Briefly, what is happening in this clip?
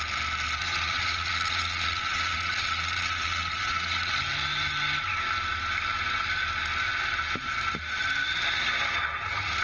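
Engines of a three-engine supercharged modified pulling tractor, very loud and close, idling steadily.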